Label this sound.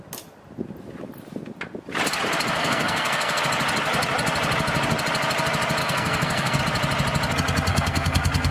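motorcycle engine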